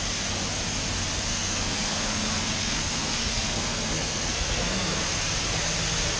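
High-pressure car wash wand spraying water onto a car: a steady, even hiss of spray with a faint low hum underneath.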